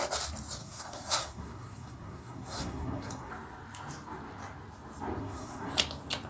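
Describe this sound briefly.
Newborn blue pit bull puppies nursing at the mother dog.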